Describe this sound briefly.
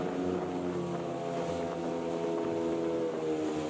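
Outboard motor driving a small aluminium boat at a steady pitch.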